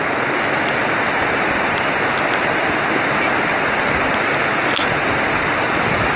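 Steady rushing wind noise on the microphone as the camera travels along the road, with a single sharp click about five seconds in.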